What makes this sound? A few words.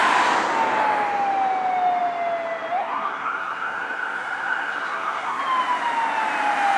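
siren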